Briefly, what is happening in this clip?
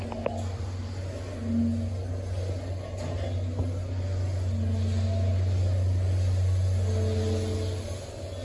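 Hydraulic elevator's pump motor running with a steady low hum as the car travels up.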